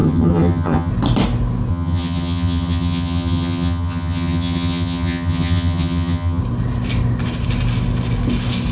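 Small bristle brush scrubbing the inside of a plastic key fob shell: a scratchy brushing sound that comes in long runs with brief breaks, after a few light clicks of the plastic being handled in the first second or so.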